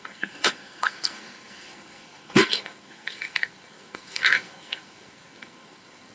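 Scattered small clicks and taps from handling make-up, about half a dozen, the loudest a little over two and a half seconds in.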